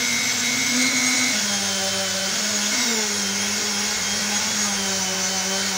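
Small handheld rotary tool running with a steady whine, its polishing wheel buffing a zinc-plated screwdriver shaft; the pitch drops a little about a second in.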